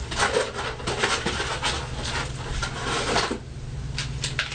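Rustling and crinkling of plastic lure packets being dug out of a shipping box and handled, dense for about the first three and a half seconds, then a few scattered clicks.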